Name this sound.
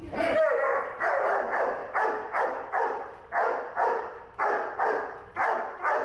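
dog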